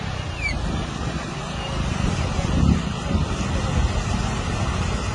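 Floodwater rushing steadily over a road embankment and into flooded fields, with wind buffeting the microphone.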